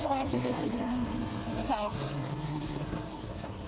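People's voices in short bursts of talk over the steady hum of street traffic, the whole sound gradually fading out towards the end.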